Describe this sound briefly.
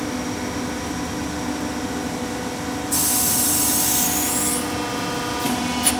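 Factory ambience: a steady machinery hum with several low tones.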